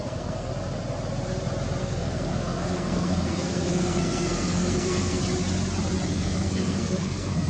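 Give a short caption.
A motor vehicle's engine passing by.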